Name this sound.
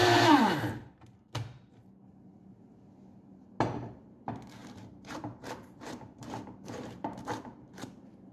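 blender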